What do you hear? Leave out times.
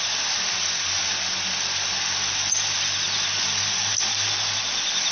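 Daurian redstart calling.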